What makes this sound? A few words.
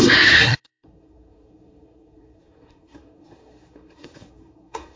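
cat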